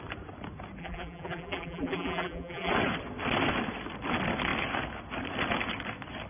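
Thin plastic bag crinkling and rustling in irregular bursts as hands work it over a compressed bale of rags, loudest around the middle.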